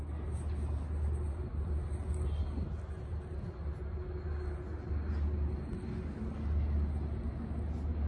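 Outdoor ambience: a steady low rumble that swells and fades unevenly, with an even haze of distant traffic noise above it. No train is passing.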